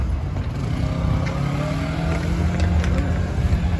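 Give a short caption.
City street traffic.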